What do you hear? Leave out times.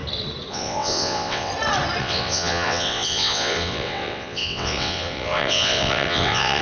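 Basketball dribbled and bouncing on a hardwood gym floor during a game, mixed with indistinct voices of players and spectators calling out, all echoing in the large gymnasium.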